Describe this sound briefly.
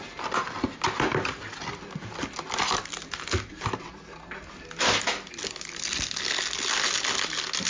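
Plastic wrapping crinkling and tearing in irregular bursts as a Mosaic football hanger box is opened and its stack of cards unwrapped by hand.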